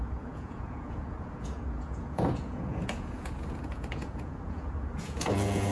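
Stud-welding dent puller gun firing a pin onto a car sill: a short electric buzz of about half a second near the end as the weld is made. Before it, a single sharp click about two and a half seconds in.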